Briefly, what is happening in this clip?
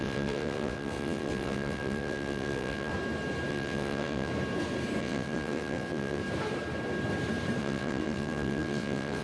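BNSF covered hopper grain cars rolling past, their steel wheels clacking over the rail with a steady high-pitched squeal.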